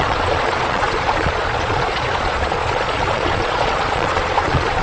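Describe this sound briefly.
Pool water features splashing.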